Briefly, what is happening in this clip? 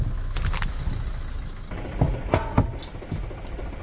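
A car tyre rolling slowly over things on asphalt and crushing them, with rapid runs of sharp cracks and crunches from breaking plastic and drink cans over a low rumble from the car.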